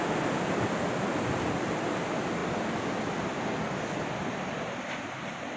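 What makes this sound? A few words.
river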